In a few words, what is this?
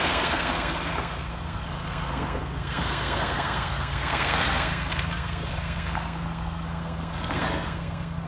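waves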